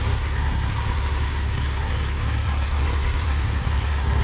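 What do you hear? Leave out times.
Cessna 172's piston engine and propeller idling steadily with a deep, even drone.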